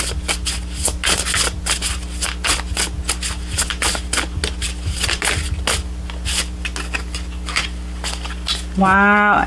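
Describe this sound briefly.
A deck of oracle cards shuffled by hand.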